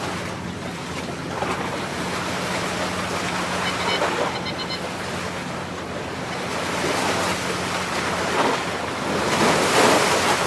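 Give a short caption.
Gusts of wind buffeting the microphone over the wash of sea against a harbour breakwater, with a faint steady low hum underneath.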